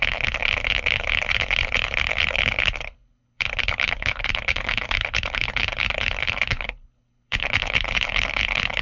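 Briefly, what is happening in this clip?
Fast typing on a Zuoya GMK87 mechanical keyboard with MMD Holy Panda V3 tactile switches and XVX dye-sub Cherry-profile keycaps.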